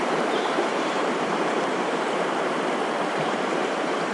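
River water rushing steadily over a shallow riffle of rocks, an even sound with no breaks.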